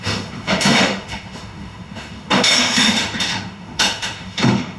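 Kitchen clatter: dishes and a cupboard being handled, with clinks and knocks in a few separate bursts. They come about a second in, in a longer run around two and a half to three seconds, and twice more near the end.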